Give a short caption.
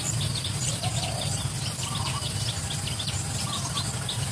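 Small birds chirping.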